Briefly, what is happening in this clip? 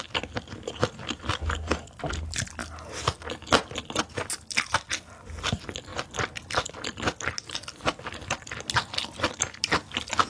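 Close-miked chewing of steamed yellow stingray: a dense, continuous run of wet crunches and mouth clicks as the wing's cartilage is bitten and chewed, with a few short lulls.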